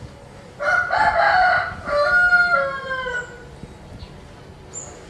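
A rooster crowing once, a long two-part call whose last note falls away.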